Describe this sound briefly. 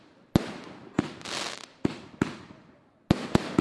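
Fireworks display.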